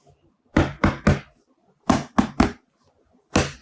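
Gloved fingers tapping on a closed corrugated cardboard box, in quick runs of three sharp taps.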